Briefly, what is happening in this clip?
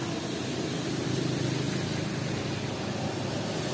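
Steady hiss of heavy rain mixed with road traffic on a wet road.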